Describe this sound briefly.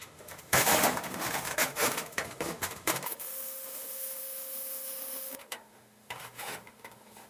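Stick-welding arc crackling in several separate bursts, with metal clinks and knocks from steel parts being handled in between.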